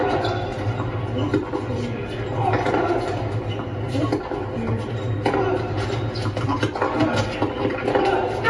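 Indistinct voices and crowd chatter from a televised college tennis match, heard through a TV speaker, with a steady low hum and a few short sharp clicks.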